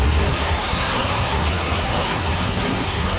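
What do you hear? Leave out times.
Engines of 1948 Davis Divan three-wheeled cars running at low speed as the cars are driven into position, with a steady low rumble.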